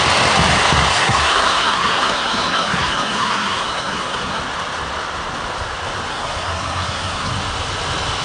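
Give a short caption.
O-gauge model train of Lionel 0-6-0 switcher locomotives and an MTH rotary snowplow running around a floor track loop.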